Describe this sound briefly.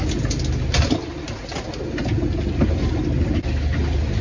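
Small fishing boat's engine running with a steady low drone. A few sharp knocks are heard over it.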